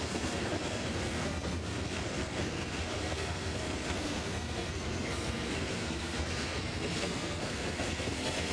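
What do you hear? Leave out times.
Freight train of covered hopper cars rolling past: a steady rumble with the clatter of the wheels on the rails.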